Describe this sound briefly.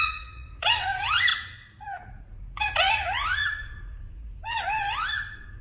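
Indian ringneck parakeet calling in five short bursts, each call sliding up and down in pitch.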